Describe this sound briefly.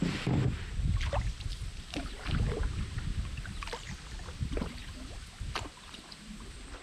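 Canoe being paddled.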